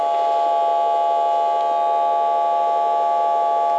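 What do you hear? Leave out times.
Autel smoke leak detector's built-in air pump running, a steady electric whine that holds one pitch while the machine pushes smoke out of its hose.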